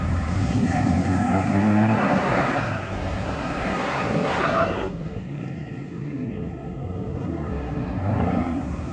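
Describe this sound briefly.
Cars accelerating hard away from the kerb one after another, engines revving up through the gears.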